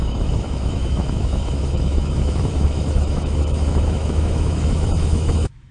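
Yuneec Typhoon Q500+ quadcopter's electric motors and propellers running at a steady speed, a heavy low rumble with a faint steady whine over it. It cuts off suddenly about five and a half seconds in.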